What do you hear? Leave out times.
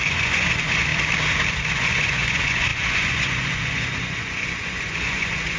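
A sport motorcycle riding at road speed.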